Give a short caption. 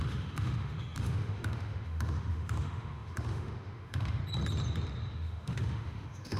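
Basketball bounced repeatedly on a hardwood gym floor as it is dribbled, in an irregular run of knocks.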